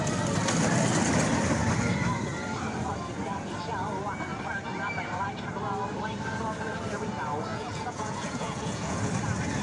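Steel roller coaster train running along its track, its rumble loudest in the first couple of seconds, amid the voices of park crowds and riders.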